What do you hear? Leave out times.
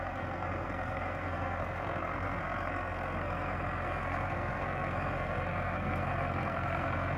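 Belarus 510 tractor's four-cylinder diesel engine running steadily under load while driving a rotavator through dry soil, growing louder as it approaches.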